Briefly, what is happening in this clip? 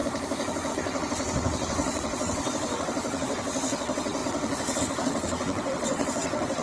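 Air compressor feeding a paint spray gun, running steadily with a fast mechanical pulsing drone, with a few short hisses from the spray gun.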